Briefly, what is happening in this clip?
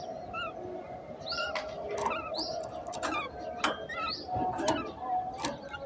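Domestic canary chirping faintly: a string of short, separate chirps and quick downward-sweeping notes with sharp clicks between them.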